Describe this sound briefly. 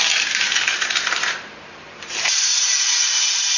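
Angle grinder cutting into old, very hard concrete.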